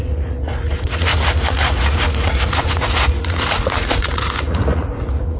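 Gritty granular potting soil crunching and trickling as it is poured from a plastic scoop into a pot around a succulent's roots, a steady crackle of many small grains, starting about half a second in, with one sharper click about three and a half seconds in.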